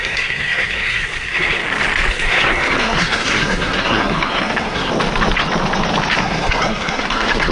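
Mountain bike rolling fast over loose gravel and rock: tyres crunching, with stones and bike parts rattling in many sharp clicks. It grows louder and fuller about two and a half seconds in.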